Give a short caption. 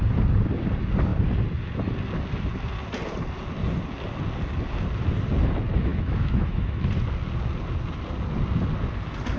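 Wind buffeting the microphone of a camera riding on a moving bicycle, a rough, gusting rumble, with motorway traffic running alongside.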